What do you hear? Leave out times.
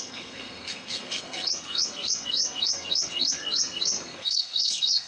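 Ashy prinia singing.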